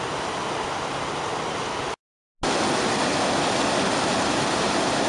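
Mountain stream cascading over boulders, a steady rush of water. It cuts off for half a second about two seconds in and returns louder.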